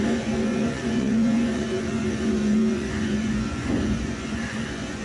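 Electric hair clippers running with a steady motor hum as they are worked through the hair, growing fainter in the second half.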